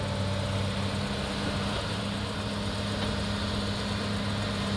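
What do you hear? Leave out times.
Diesel engines of a hydraulic excavator and coal dump trucks running steadily as the excavator digs and loads.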